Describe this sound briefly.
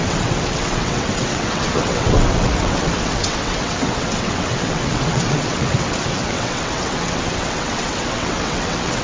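Thunderstorm: steady rain with thunder.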